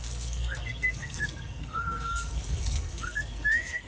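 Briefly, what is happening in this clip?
A person whistling a wandering tune: a single clear tone in short phrases with held notes, stepping up and down in pitch.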